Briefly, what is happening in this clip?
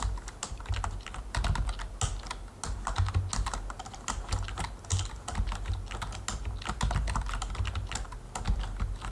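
Typing on a computer keyboard: irregular runs of keystroke clicks with short pauses between them.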